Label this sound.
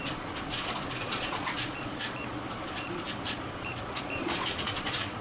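virtual pet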